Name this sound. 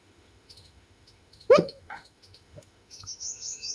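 dog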